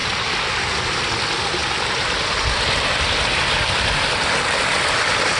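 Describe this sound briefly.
Water from a rebuilt garden waterfall splashing down stacked rocks into a pond, a steady rushing that grows slowly louder as the falls get nearer.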